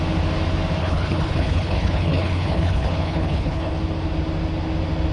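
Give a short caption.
Scania L94UB single-deck bus heard from inside the saloon under way.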